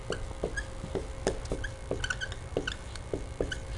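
Dry-erase marker writing on a whiteboard: a string of light taps with short, high squeaks as the letters are drawn.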